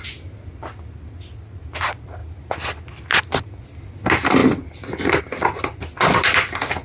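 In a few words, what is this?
plastic bag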